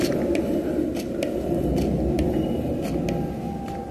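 A spray bottle's squirt of mist onto the small glass fishbowl terrarium, ending right at the start. It is followed by faint, irregular light clicks, a couple a second, over low handling noise.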